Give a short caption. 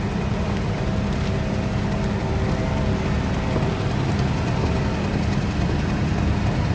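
Class 31 diesel locomotive's English Electric V12 engine running at low power as the locomotive creeps slowly in, a steady drone with a held low note, growing gradually louder as it nears.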